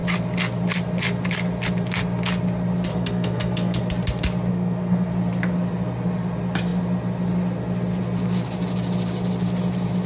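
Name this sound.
pepper mill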